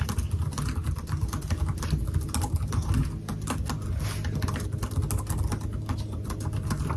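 Fast typing on a computer keyboard: a quick, irregular run of light key clicks.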